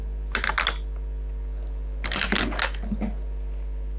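Pencil and drafting instruments clicking and scratching on paper on a drawing board, in two short bursts of quick clicks: one about half a second in, one around the middle.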